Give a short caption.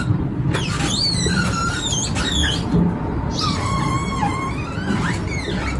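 Window-cleaning squeegee's rubber blade squeaking as it is drawn across wet glass: a string of short squeals that rise and fall in pitch.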